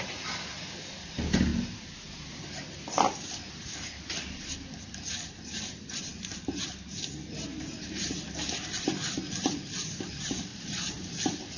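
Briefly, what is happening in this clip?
Fingers rubbing and scraping spice powder and oil around a stainless steel pot, mixing them into a paste, in a quick run of soft strokes.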